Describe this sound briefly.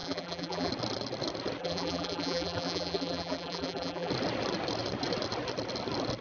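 Steady wind and road noise picked up by a camera mounted on a road bicycle riding at speed, with rattling from the bike and mount over the road surface. A faint steady high tone runs underneath.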